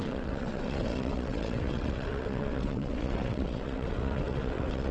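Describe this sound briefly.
Mountain bike rolling fast down a dirt singletrack: a steady rush of tyre noise and wind on the camera microphone, with small rattles from the bike over the bumps.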